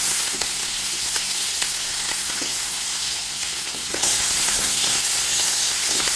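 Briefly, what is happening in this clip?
Beef short ribs searing in hot oil in a roasting pan: a steady high sizzle, with light clicks of metal tongs as the ribs are turned.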